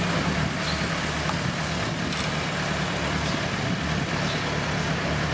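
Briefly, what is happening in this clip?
A motor vehicle engine idling steadily, a constant low hum over general street noise.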